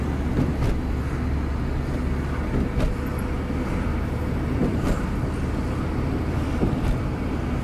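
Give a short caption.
Car driving along a road, heard from inside the cabin: a steady low rumble of engine and tyre noise.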